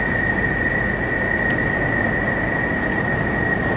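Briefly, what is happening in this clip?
Rainforest at dawn: a steady, high-pitched insect drone on one unbroken tone, with faint quick chirps above it, over a low, grainy roar of distant mantled howler monkeys calling.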